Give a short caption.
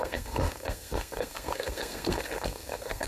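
A person chewing the hazelnut-studded chocolate shell of a Ferrero Rocher Easter egg, with quiet, irregular crunching and small crackles.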